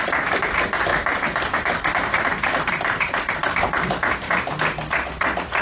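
A group of people applauding, many hands clapping to a fairly even beat, thinning out near the end.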